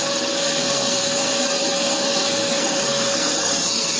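A small 2-peak-horsepower wet/dry shop vac running at full speed, a loud steady rush of air with a high motor whine, just after its motor has spun up.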